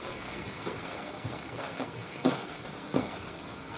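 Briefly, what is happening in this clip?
Hands rounding a ball of soft bread dough on a wooden board: soft, irregular pats and knocks of dough and fingertips against the wood.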